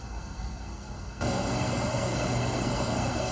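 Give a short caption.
A faint low hum.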